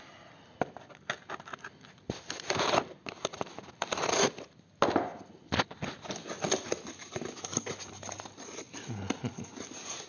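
Packing tape being torn off a small cardboard box and the cardboard crinkling as the box is opened, with several short rasping tears among smaller rustles and clicks.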